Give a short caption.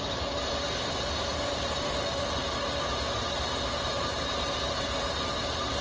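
Countertop heating blender running a 7-minute programmed cycle, blending and heating a champurrado drink of oat flour, almond milk and cocoa: steady whirring with a constant whine that does not change.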